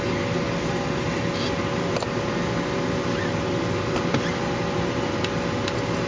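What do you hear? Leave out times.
A 600 RPM cordless drill runs steadily at constant speed with a steady motor whine. It is spinning a CB radio's channel-selector shaft continuously to wear-test the rotary encoder.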